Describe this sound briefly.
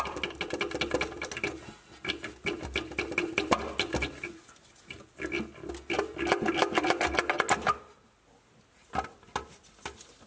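Ratchet wrench clicking rapidly in three bursts with short pauses, backing out a bolt.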